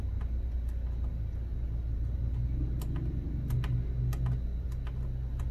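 A few scattered light clicks of fingers picking at the plastic edge and old double-sided tape of a laptop's display lid, over a steady low hum.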